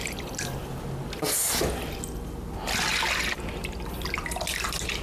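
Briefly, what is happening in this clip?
Water sloshing and dripping as hands squeeze and rub pieces of raw meat in a glass bowl of salted water.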